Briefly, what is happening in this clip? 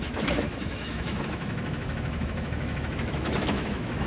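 Heil automated side-loader garbage truck with a CNG engine running while the hydraulic arm lifts and dumps curbside carts, with repeated clanks and knocks of the carts and arm.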